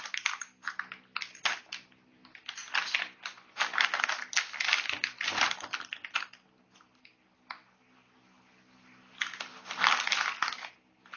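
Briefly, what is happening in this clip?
Plastic snack bag crinkling and rustling in close-up as it is handled, in bursts.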